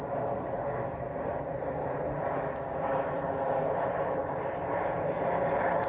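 Boeing C-17 Globemaster III's four turbofan engines heard as the plane flies over: a loud, steady jet rumble with a droning layer of engine tones, swelling a little in the second half.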